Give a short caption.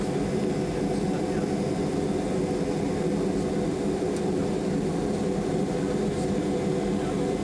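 Cabin noise of a Tupolev Tu-204-300 airliner taxiing, heard from a seat over the wing: a steady drone from its turbofan engines.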